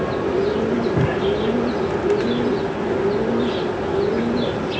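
Honey bees buzzing over an open hive in a steady, wavering hum. Birds call behind it, with repeated short low notes and quick high chirps.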